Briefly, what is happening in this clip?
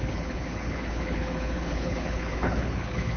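Kobelco hydraulic excavator's diesel engine running steadily as it tracks over a dirt mound, with a steady whine. A few sharp knocks.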